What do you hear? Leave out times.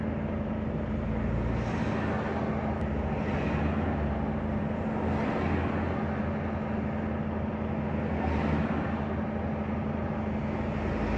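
A Volvo FH540 truck's diesel engine idles steadily at a standstill while vehicles pass close by in the opposite lane, about six of them. Each one comes in as a rise and fade of engine and tyre noise.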